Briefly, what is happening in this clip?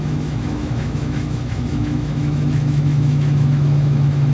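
Steady low electrical hum of room tone, with a couple of faint light ticks.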